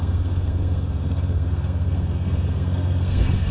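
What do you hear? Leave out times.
A steady low engine drone.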